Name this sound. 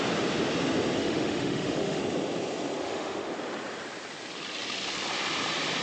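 ocean waves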